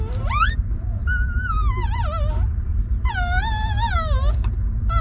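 Newborn puppies crying while nursing: four high, wavering whines in a row, the first bending sharply upward at its end. A steady low rumble runs underneath.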